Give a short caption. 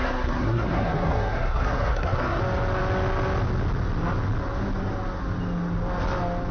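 Spec Miata's 1.8-litre four-cylinder engine under racing load, climbing in pitch through the revs and dropping back at each gear change.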